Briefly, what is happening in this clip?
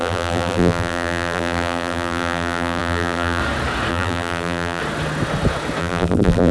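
Long Island Rail Road diesel push-pull train pulling away, its DE30AC locomotive's engine and the wheels on the rails a steady low rumble that fades as it recedes.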